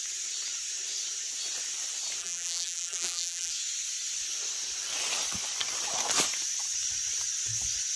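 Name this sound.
insects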